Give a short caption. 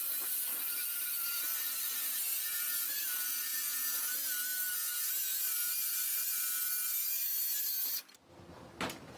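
Cordless circular saw ripping the full length of a sheet of 19 mm (3/4 inch) plywood along a guide track, its motor whining steadily under load, heavy going on the saw.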